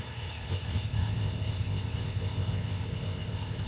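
A modified Ram pickup's Hemi V8 idling, loud and steady, with a thin high whine running over the exhaust note.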